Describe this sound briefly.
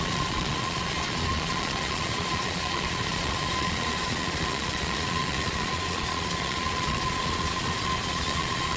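Grain-loading conveyor running continuously with a constant high whine.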